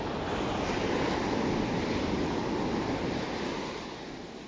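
Shallow surf washing up the sand in a foamy rush, with wind buffeting the microphone. The rush swells for about three seconds and then eases.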